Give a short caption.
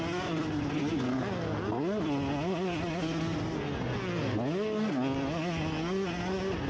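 KTM SX150 two-stroke motocross engine revving hard under racing throttle, its pitch climbing and dropping over and over with gear changes and the throttle going on and off, heard from a camera mounted on the bike.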